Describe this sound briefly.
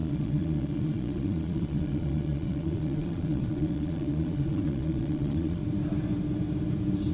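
Cabin noise of a Boeing 777-200ER taxiing, its twin jet engines at low thrust.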